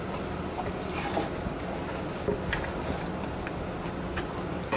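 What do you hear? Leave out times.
Steady whir and hum of a running water-cooled GPU mining rig, its cooling fans and pumps, with scattered short clicks and scrapes of things being handled close by.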